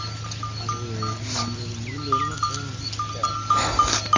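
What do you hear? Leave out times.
A flock of sheep grazing, several of them bleating at intervals, with a small bell clinking among them.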